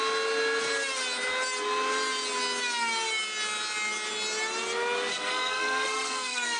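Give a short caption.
Electric hand planer running and shaving a wooden plank.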